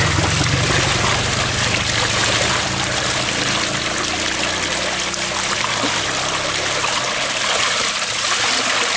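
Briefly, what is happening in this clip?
Stream water pouring from a culvert pipe into a metal basin, splashing steadily as a cloth bag of goose feathers is rinsed and worked by hand in it.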